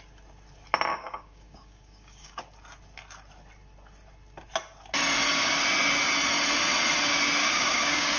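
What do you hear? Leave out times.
Electric hand mixer with dough hooks running steadily, mixing flour and water into bread dough.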